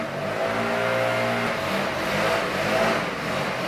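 A motor engine running with a steady drone that shifts pitch around the middle: outdoor machinery noise from the neighbourhood lawn mowing and construction.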